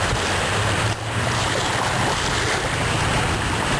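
Small waves lapping and washing onto a sandy beach, with wind rumbling on the microphone.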